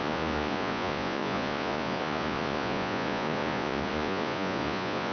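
Mountain stream rushing: a steady, even wash of water noise with no birdsong over it.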